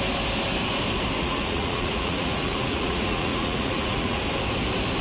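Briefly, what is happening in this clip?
Turbofan engines of a Boeing 747-400 freighter running close by: a loud, steady jet roar with a thin high whine on top.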